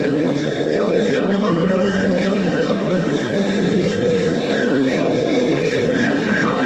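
Spinning fishing reel being cranked to bring in a hooked fish: a steady whirring hum with a higher whine that wavers in pitch as the cranking speeds up and slows.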